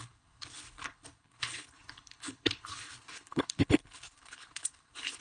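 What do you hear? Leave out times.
Hands squeezing, kneading and stretching a large mass of glossy slime: dense, sticky crackling and popping.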